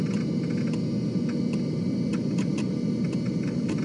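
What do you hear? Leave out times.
Floppy disk drive running: a steady low whir with faint, irregular small clicks scattered through it.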